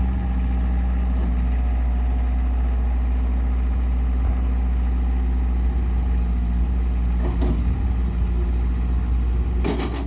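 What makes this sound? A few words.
tractor engine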